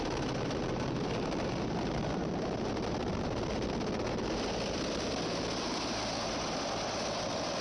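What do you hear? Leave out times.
Helicopter rotor and turbine engine running steadily at close range, with wind buffeting the microphone.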